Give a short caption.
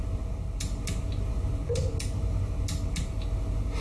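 Opened Korad KA3005D bench power supply humming steadily.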